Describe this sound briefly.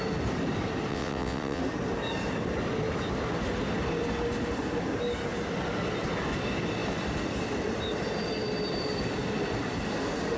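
NJ Transit electric push-pull train of Multilevel bilevel coaches rolling past at close range as it slows for its station stop, a steady rumble of steel wheels on rail.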